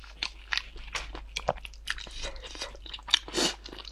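Close-miked eating sounds of a person biting and chewing food: a quick, irregular run of short wet mouth clicks, with a louder, longer burst of noise about three and a half seconds in.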